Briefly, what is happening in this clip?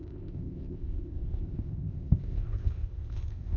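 Toyota 90 Series Land Cruiser Prado crawling over a rough dirt track, heard from inside the cab: a steady low engine and driveline rumble with scattered knocks and rattles from the bumpy ground.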